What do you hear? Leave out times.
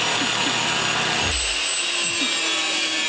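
Electric angle grinder with a thin cut-off disc cutting through a steel angle bar: a steady high-pitched whine over the hiss of the disc grinding metal.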